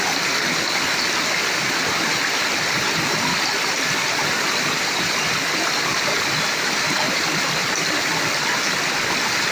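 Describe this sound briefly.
Shallow stream running steadily over rock slabs, a continuous wash of flowing water.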